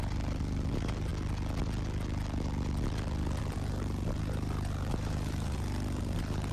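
Deep bass played at high level through six Sundown ZV5 15-inch subwoofers, heard inside the vehicle's cabin: a heavy, steady low-end drone whose low notes shift every so often.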